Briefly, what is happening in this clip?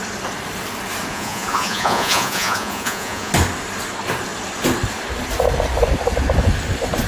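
Macaques moving about a metal wire cage with a water tub: scattered short knocks, rattles and splashes, with short animal calls in between.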